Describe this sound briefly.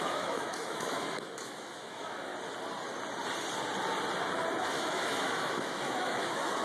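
Indoor ice rink hubbub: a steady rushing noise of skate blades on the ice in a large echoing hall.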